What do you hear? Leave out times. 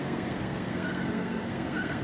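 Steady, loud low rumble of a shelter kennel room's background noise.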